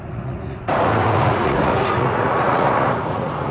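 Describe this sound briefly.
Toyota GR Yaris's turbocharged three-cylinder engine revving up and down repeatedly as the car is driven hard around a tight course.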